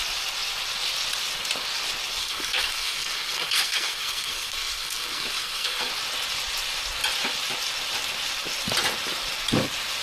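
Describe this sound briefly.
Cast iron skillet of fajita peppers and onions sizzling steadily over a campfire, with scattered sharp pops and clicks.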